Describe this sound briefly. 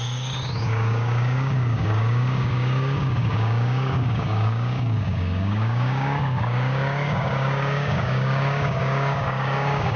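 Suzuki Vitara 4x4's engine revving up and down repeatedly as the mud-tyred vehicle works through a deep mud rut.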